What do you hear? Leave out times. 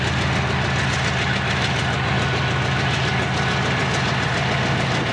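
GE C36-7i diesel locomotive's V16 engine running under load as it pulls a freight train away.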